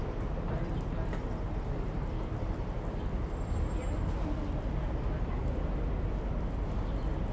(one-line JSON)
{"title": "羅山村, Fuli Township - in the Agricultural Market Center", "date": "2014-09-07 14:52:00", "description": "in the Agricultural Market Center, Many tourists, Traffic Sound, Birds singing, Very hot weather\nZoom H2n MS+ XY", "latitude": "23.21", "longitude": "121.27", "altitude": "218", "timezone": "Asia/Taipei"}